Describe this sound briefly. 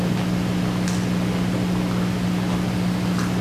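Steady low hum in the room, unchanging throughout, with a few faint scattered clicks and taps.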